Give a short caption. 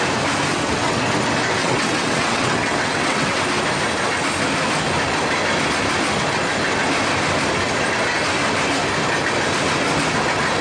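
Freight train cars rolling past close by: a steady, loud noise of wheels running on the rails, unbroken throughout.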